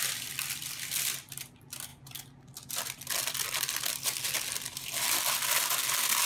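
Parchment paper crinkling as it is handled, bent and lifted, with a quieter stretch around two seconds in and denser, louder crackling from about three seconds in.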